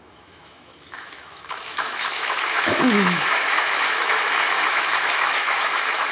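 Audience applauding: the clapping builds up over the first two seconds, holds, and fades near the end, with one voice calling out in a falling tone about three seconds in.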